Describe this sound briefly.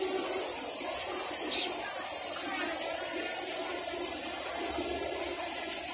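LYZRC L900 quadcopter's brushless motors and propellers whining in flight.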